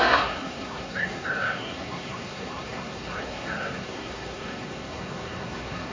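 Parrots calling: a short harsh squawk right at the start, then a few soft whistled chirps, short rising notes and brief level whistles.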